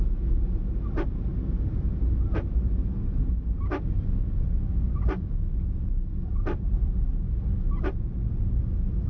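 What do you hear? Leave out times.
Car driving, a steady low road and engine rumble heard inside the cabin.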